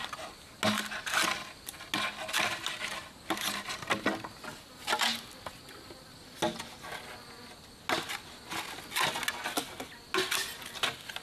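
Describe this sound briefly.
Irregular knocks and clatter of green bamboo poles being handled and set up into a frame, a few sharp loud ones among many softer ones. A steady high-pitched insect buzz runs underneath.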